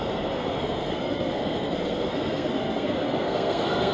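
Steady rush of surf washing over a rock platform, with wind noise on the microphone.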